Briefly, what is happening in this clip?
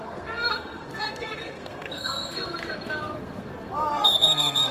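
Spectators and coaches shouting over a wrestling bout.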